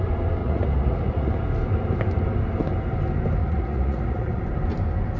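A steady low rumbling drone with several held tones, unchanging in level, with a few faint ticks scattered through it.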